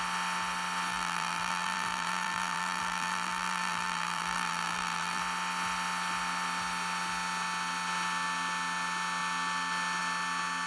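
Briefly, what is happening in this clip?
Brushless motor on a dyno, driven by a Castle ICE2 HV160 ESC at 50% duty cycle under a load of about 40 amps, running steadily with an electric whine of several held tones.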